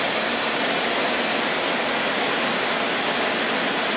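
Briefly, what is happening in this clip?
Steady rushing noise of cooling fans and air conditioning in a server room, with a faint low hum under it.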